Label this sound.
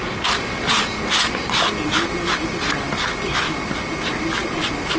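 pet brush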